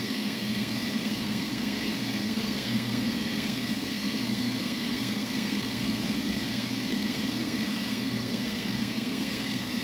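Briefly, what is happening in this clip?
Rainbow RainMate humidifier running: its small electric motor hums steadily while the spinning impeller churns and splashes the water in its glass bowl, giving an even watery hiss over the hum.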